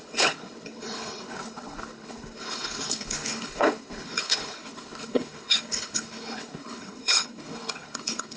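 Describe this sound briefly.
Fork whisking eggs in a glass bowl: rapid clinking of the fork against the glass that gets denser and louder.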